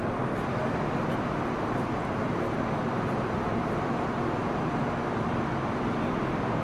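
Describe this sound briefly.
Steady rush of a clean room's air-handling system, filtered air blowing continuously, with a faint low hum underneath.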